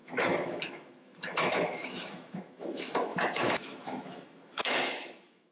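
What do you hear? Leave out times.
Steel pivot rod of a Henny Penny fryer lid sliding out of its stainless-steel bracket while the lid assembly is handled: a series of metallic scrapes, clinks and knocks.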